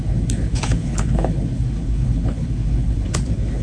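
Several light clicks and taps of stamps and craft supplies being handled on a desk, over a low steady rumble.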